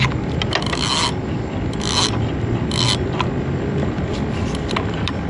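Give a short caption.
Fishing tackle being worked as bait is sent out, most likely the reel.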